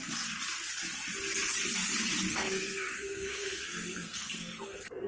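Kitchen tap water running and splashing over a plate of dabai fruit being rinsed in a stainless steel sink, with a few light knocks. The water sound cuts off suddenly near the end.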